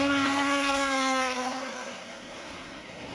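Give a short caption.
Sport compact race cars' four-cylinder engines running on a dirt oval.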